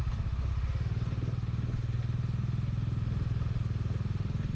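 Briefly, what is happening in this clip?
Bajaj Dominar 400's single-cylinder engine running steadily while riding at road speed, mixed with a heavy low rumble.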